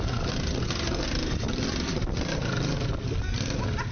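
Motorcycle-based trike's engine running loudly and steadily as it rides forward under power.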